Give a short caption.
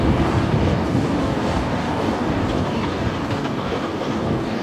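Jet airliner on landing approach.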